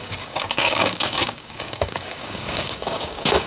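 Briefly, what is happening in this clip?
Tearing and crinkling sounds.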